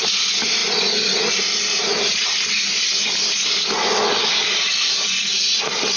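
Vacuum cleaner running steadily with its crevice tool in a car's center console storage bin: a constant rush of air over a steady motor hum.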